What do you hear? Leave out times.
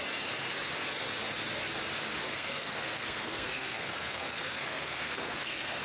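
Steady, even hiss that holds one level throughout, with no rhythm or pauses.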